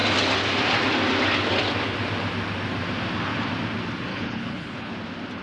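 Conrail diesel-electric freight locomotives running away from the listener. Their loud, steady engine roar fades gradually as they pass out of sight.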